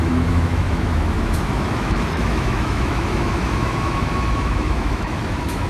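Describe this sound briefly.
City buses running through a station bus terminal's turning loop.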